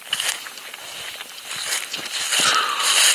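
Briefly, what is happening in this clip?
Footsteps on the ground: a few irregular soft steps and rustles as a person walks slowly forward, with faint hiss.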